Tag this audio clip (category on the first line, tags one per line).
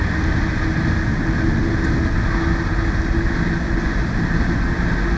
Soundscapes > Nature
Dendrophone
nature
field-recording
raspberry-pi
natural-soundscape
weather-data
alice-holt-forest
phenological-recording
data-to-sound
artistic-intervention
modified-soundscape
sound-installation
soundscape